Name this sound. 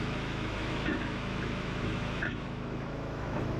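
motor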